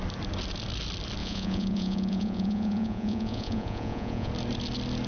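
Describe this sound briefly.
Infiniti I30's 3.0-litre V6 heard from inside the cabin on a wet track, climbing in pitch under throttle and dropping back several times, over a steady hiss of tyres and spray on wet tarmac.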